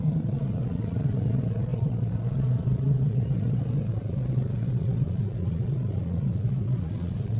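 A steady low engine hum that holds level throughout, with a brief faint high chirp about one and a half seconds in.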